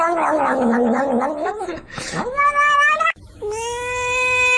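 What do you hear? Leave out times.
Domestic cats yowling and meowing loudly.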